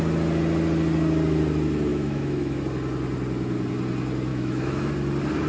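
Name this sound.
bus engine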